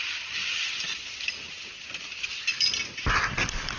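Scraping and crunching of snow gear on packed snow by the ski-lift turnstiles, with scattered sharp clicks. A louder rush of noise starts about three seconds in as the wearer moves off.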